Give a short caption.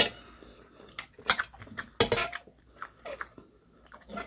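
Close-up chewing of breaded, fried chicken katsu, with many short, sharp crunches of the crisp coating and now and then the clink of a metal fork on the plate.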